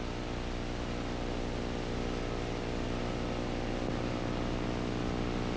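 Motor grader's diesel engine running steadily as the grader drives along, its blade spreading asphalt mix in a pavement patch, with one short knock about three and a half seconds in.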